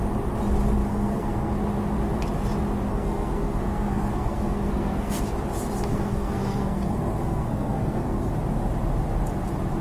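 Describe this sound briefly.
Steady engine, tyre and road noise heard inside the cab of a 2020 Chevrolet Silverado 1500 pickup cruising on the highway. It is a continuous low hum.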